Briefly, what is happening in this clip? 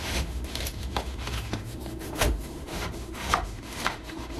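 Kitchen knife cutting the tough rind off a whole pineapple on a wooden cutting board: irregular crunching strokes through the rind and knocks of the blade on the board.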